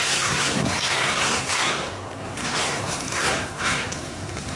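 Repeated short hisses of air, about one a second, from a dental air syringe blown onto the teeth to test their sensitivity, over a low steady hum.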